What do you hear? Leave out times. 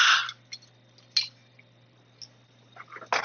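A stainless-steel espresso basket clinking into a metal portafilter.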